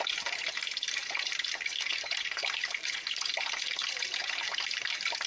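Spring water running from a tank's pipe into a plastic container, a steady trickle with irregular small splashes.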